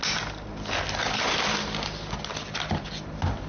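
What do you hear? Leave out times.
Groceries being unpacked from a reusable shopping bag onto a counter: the bag and plastic packaging rustle and crinkle, with scattered dull knocks as items such as a plastic egg carton and plastic bottles are set down.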